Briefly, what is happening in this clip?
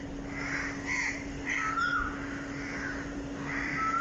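Crows cawing on and off.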